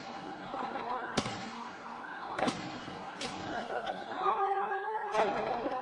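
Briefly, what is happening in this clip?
Sirens wailing over five loud, sharp bangs of police firing spread through the clip, during a night-time riot-police clearance operation using blank rounds, rubber bullets and sound grenades.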